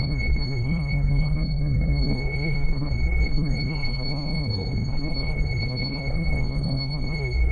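A steady, high-pitched warning buzzer sounds without a break inside the Scania P94 260's cab, over the low, even running of the truck's diesel engine at idle.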